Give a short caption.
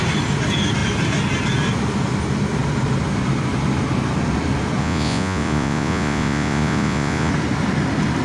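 Steady road and engine noise heard from inside a moving car.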